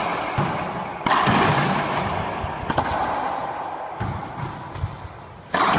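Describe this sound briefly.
Racquetball rally in an enclosed court: a few soft ball bounces.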